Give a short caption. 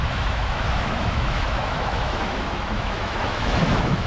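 Water rushing down a fibreglass waterslide flume as a tube rider slides through it: a steady, loud rush, with wind buffeting the microphone.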